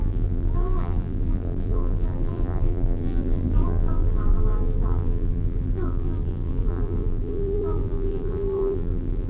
Guishan Dist., Taoyuan City - In the car
In the car, Taoyuan International Airport MRT, from National Taiwan Sport University Station to Chang Gung Memorial Hospital Station